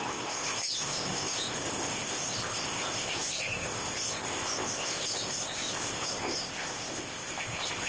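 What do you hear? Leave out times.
Small wild birds chirping in short, scattered bursts of high notes over a faint steady hiss, with a few sharp clicks.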